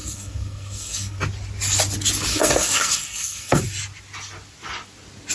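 Fingers rubbing and sliding on the paperboard AirPods 3 box as it is handled and turned over, with two light knocks about a second apart around the middle. The sound is faint and scratchy throughout.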